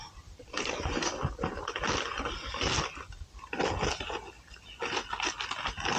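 Hands packing whole raw sardines tightly into a plastic cool box: faint, irregular wet handling sounds of fish sliding and pressing against each other and the plastic, with a couple of sharper knocks about two and a half and three and a half seconds in.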